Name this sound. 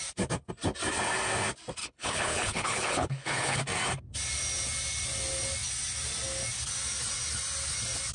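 drill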